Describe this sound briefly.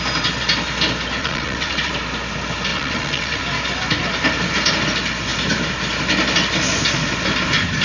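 LiuGong motor grader's diesel engine running under load as its blade pushes gravel and soil, with steady crunching and clattering of stones.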